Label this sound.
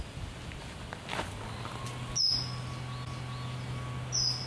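kingfisher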